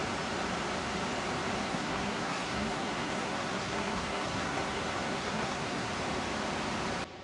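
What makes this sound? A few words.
weir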